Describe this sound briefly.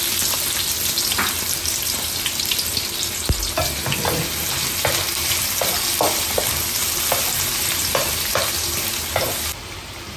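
Sliced onions and garlic sizzling in hot oil in a wok, stirred with a wooden spatula that knocks against the pan.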